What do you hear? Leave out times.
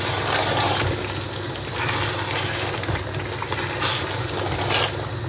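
Chicken in a yogurt and cream masala being fried (bhuna) in an aluminium pot: a spatula stirs and turns the pieces in irregular strokes, each bringing a burst of sizzling and scraping. A steady low hum runs underneath.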